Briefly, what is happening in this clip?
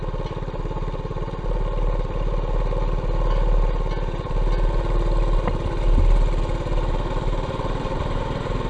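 Mini bike's Predator 212cc single-cylinder four-stroke engine running steadily as the bike cruises, with a heavy low rumble underneath.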